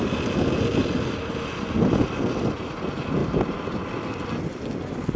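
Wind buffeting the microphone over a paragliding tow winch running steadily as it tows the pilot up on the line, with a faint whine that stops about four and a half seconds in. A brief knock comes near the end.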